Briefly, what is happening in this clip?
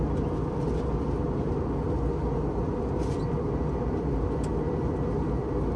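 Steady cabin noise inside an Airbus A321 airliner descending on approach: an even, low rumble of engines and airflow that does not change, with a faint high whine and a few light clicks.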